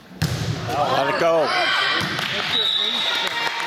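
A volleyball served with one sharp smack about half a second in, then spectators yelling and cheering excitedly through the rally, with a short high whistle near the end.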